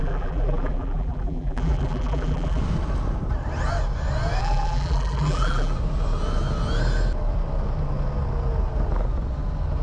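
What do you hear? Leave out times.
Traxxas Mini Revo 1/16 brushless RC truck driving on sand, heard from on board: the electric motor whines, its pitch rising and falling several times as it speeds up and slows, over a heavy low rumble.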